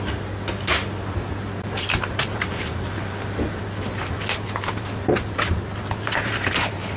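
Gloved hands handling plastic disc packaging: scattered clicks and taps as a disc is pressed onto its clear plastic tray and the case pieces are gathered up, the sharpest click about five seconds in. A faint steady hum lies underneath.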